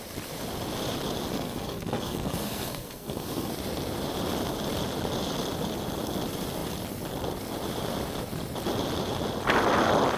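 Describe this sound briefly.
Wind rushing over the camera microphone and skis hissing over snow during a fast downhill run.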